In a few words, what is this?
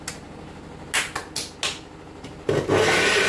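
blender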